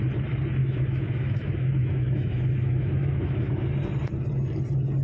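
Steady drone of a car's engine and tyres on the road, heard from inside the cabin while driving at an even speed.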